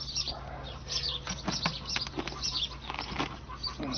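Small birds chirping over and over in short, high-pitched calls, with a few sharp clicks or snaps scattered among them.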